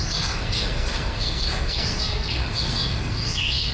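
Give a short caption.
Small birds chirping repeatedly, short high chirps in quick runs, over a low steady rumble.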